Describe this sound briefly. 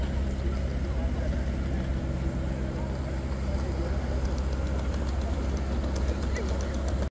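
Crowd of people talking indistinctly in an open plaza, over a steady low rumble and hum.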